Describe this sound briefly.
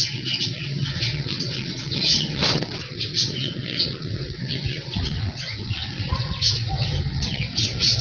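Birds chirping over and over in short, high-pitched chirps.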